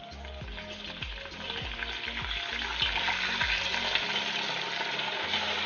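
Raw chicken pieces going into hot oil with fried onions and sizzling as they fry. The sizzle grows louder about one and a half seconds in as more pieces go in.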